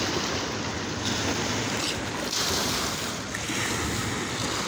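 Sea waves washing on the shore: a steady rushing of surf that swells about two and a half seconds in.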